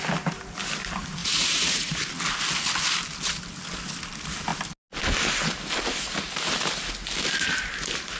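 Footsteps crunching and rustling through leaf litter and twigs on a forest floor, in an uneven walking rhythm. The sound cuts out completely for a moment about four and a half seconds in, then the steps resume.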